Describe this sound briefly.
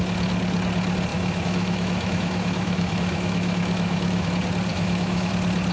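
1956 Ford tractor's engine idling steadily, an even low hum that holds unchanged throughout.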